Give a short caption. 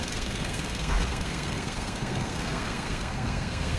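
Steady low background rumble of an urban street.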